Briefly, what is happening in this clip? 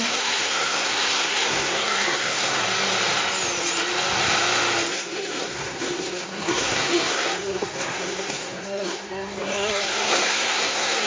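Corded electric garden trimmer running in spells, its high motor whine rising each time it is switched on and dropping away when it is let off, several times over.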